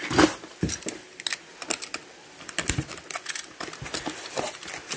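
Hands handling plastic parts, with irregular clicks, taps and a few light knocks, and some crinkling.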